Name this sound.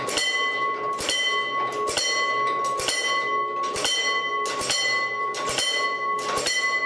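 warning bell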